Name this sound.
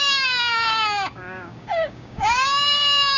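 parrot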